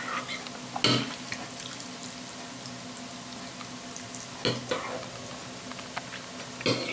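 Metal fork stirring wet instant noodles in a ceramic bowl: a soft, wet squishing, with three sharp clinks of the fork against the bowl, the loudest about a second in. It sounds satisfying.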